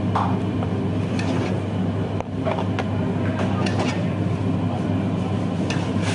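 Steady drone of a commercial kitchen extractor hood, with a metal ladle scraping and clinking in a wok several times, one sharp knock about two and a half seconds in.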